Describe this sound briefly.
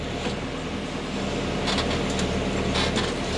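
Bull backhoe loader's diesel engine running steadily under load while the backhoe digs, with scattered knocks and scrapes as the bucket works through stony soil.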